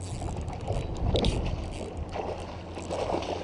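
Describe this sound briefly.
Wind rumbling on the microphone, with scattered sharp clicks and scrapes from a spinning rod and reel being handled and short bursts of rustling noise, as a hooked peacock bass is fought from the bank.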